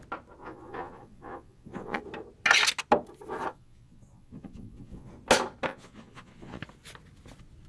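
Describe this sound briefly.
Handling sounds from assembling a 4moms Mamaroo baby rocker: irregular clicks and knocks of its plastic frame parts, with rustling of the fabric seat cover in between.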